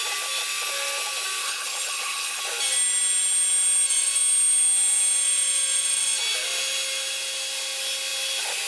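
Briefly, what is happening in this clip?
A DeWalt 611 router, used as a CNC spindle, milling aluminium plate with an end mill: a steady high whine and cutting hiss.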